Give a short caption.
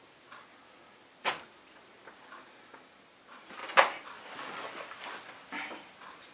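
A few isolated sharp clicks and knocks over quiet room tone.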